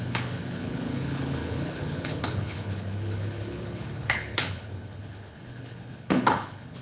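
Small plastic hand-sanitizer bottle being handled for hand hygiene: a few sharp clicks, two of them close together about four and a half seconds in, and a louder, slightly longer click a little after six seconds.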